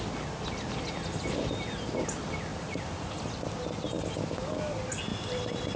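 A tobacco pipe being lit: soft puffs and lip pops as the smoker draws on the stem over the flame, thickest in the second half. Faint bird chirps are heard in the background.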